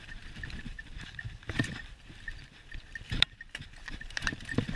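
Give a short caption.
Mountain bike ridden fast along a leaf-covered dirt trail: a steady rush of tyres on leaves and dirt with low rumble, broken by frequent sharp knocks and rattles as the bike hits bumps. A regular high ticking runs underneath.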